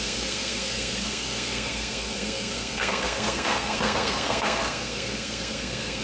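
Water and brown sugar simmering in a small nonstick pan over a low gas flame, a steady faint sizzle as the brown sugar syrup starts to cook. A few short clicks and scrapes come about two and a half to four and a half seconds in.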